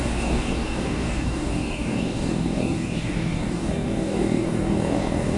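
Kawasaki Ninja 250Fi's parallel-twin engine running at a steady cruise as the bike rides along, with a dense rush of wind and road noise.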